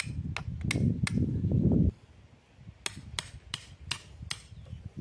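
Hammer blows on a steel tube pin set into a recycled-plastic railway sleeper: a run of four sharp metal strikes, a pause of about a second and a half, then five more at about three a second. A low rumble sits under the first run and stops about two seconds in.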